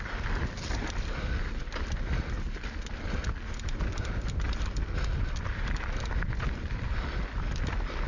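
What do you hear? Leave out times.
Mountain bike riding fast down a gravel trail: tyres crunching over loose stones and the bike rattling, with constant quick clicks and knocks, over wind buffeting the microphone.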